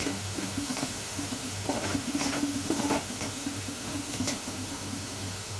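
Onion-tomato masala sizzling as it is fried on high flame in a metal kadai. A metal slotted spoon stirs it, scraping and clinking against the pan every half second to a second.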